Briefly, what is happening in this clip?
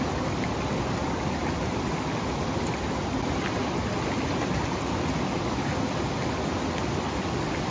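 Steady rush of flowing mountain river water at a rock pool.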